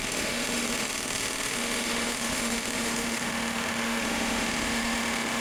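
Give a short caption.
Ingco 1,350Nm 20V cordless impact wrench running flat out in high mode, hammering continuously as it drives an M20 nut tight.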